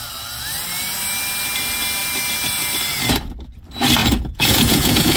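A DeWalt 20V cordless drill spins a 3-inch hole saw against a plastic cup-holder lid. The motor whine rises, then holds steady for about three and a half seconds before stopping. It then starts again in short pulses, the saw teeth scraping into the plastic, as gently as possible.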